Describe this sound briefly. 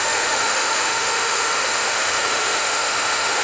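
9x20 benchtop metal lathe, converted to CNC, running as a carbide insert turns the outside of a cast iron backing plate. A steady machine whir with a thin high whine, shifting in tone and level in steps several times as the tool moves from pass to pass.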